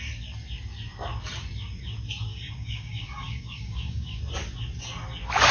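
A bird chirps over and over, about three short falling chirps a second. Near the end comes a loud splash of water as a baby monkey surges to the edge of a plastic tub and water spills over the rim.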